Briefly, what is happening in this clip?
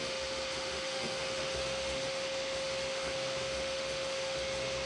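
Power tool spinning a polishing disc with a steady whine and hiss as a metal handle is pressed against it and polished.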